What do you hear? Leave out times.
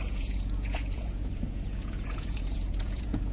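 Wooden country boat being paddled: a single-bladed wooden paddle swishing and splashing through the river water stroke by stroke, with a few light knocks, over a steady low rumble.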